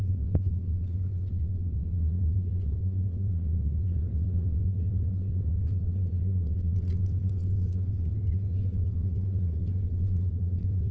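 Steady low drone inside an airliner cabin as the plane taxis, with the jet engines at idle. One short click about half a second in.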